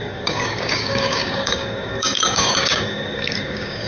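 A spoon clinking against the dish of sekoteng as it is scooped and eaten: a single click about half a second in, then a quick run of bright clinks about two seconds in, with some chewing.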